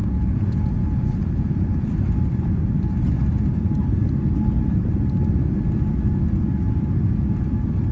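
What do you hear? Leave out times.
Airliner cabin noise on final approach: a steady low rumble of airflow and engines with a faint whine.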